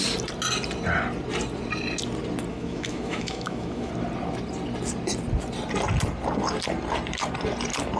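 Close-miked chewing of food into a small microphone held at the mouth: wet smacking and many small clicks, busier in the second half, with a dull bump near the end.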